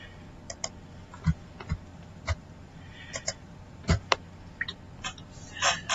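Computer mouse clicking, about a dozen irregular clicks, some with a soft low thump, and a quicker run of clicks near the end, over quiet room tone.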